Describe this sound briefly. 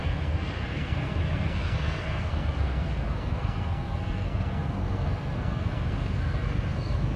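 Low, steady rumble of a jet airliner's engines on the runway.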